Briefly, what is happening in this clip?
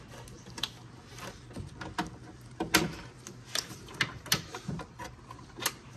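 Irregular clicks, knocks and rattles of hands working parts into place inside a car door: the new window regulator assembly, plastic clips and wiring harness being positioned.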